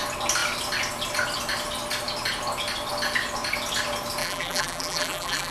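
Fish tank water trickling and dripping faintly in many small, irregular splashes, over a faint steady hum.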